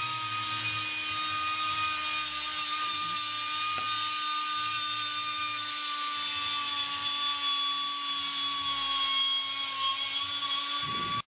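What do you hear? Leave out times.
Steady mechanical whine made of several tones that drift slowly lower in pitch, over a rasping hiss.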